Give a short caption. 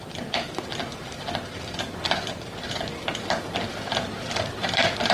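Porsche 915 lightweight flywheel spinning up on its test bearing, pulled by a falling weight on a string.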